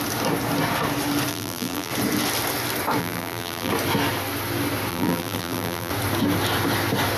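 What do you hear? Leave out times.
Kitchen knife slicing raw fish fillet on a wooden cutting board, with a few soft, irregular knocks of the blade on the board, over a steady rushing hiss in the background.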